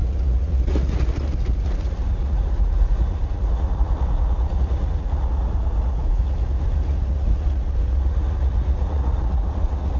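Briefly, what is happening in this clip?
Semi truck's diesel engine running steadily while driving, a continuous low drone with road noise heard from inside the cab.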